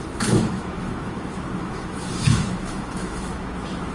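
Gift-wrapping paper rustling as a present is unwrapped by hand, in two short bursts about half a second and two and a half seconds in.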